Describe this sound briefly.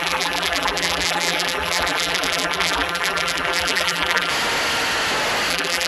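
Onboard sound of a Hardcore 44 FPV flying wing in fast flight: its Cobra 2814 2100 kV brushless motor spinning an APC 6x5.5 propeller, a loud whine over heavy wind rush.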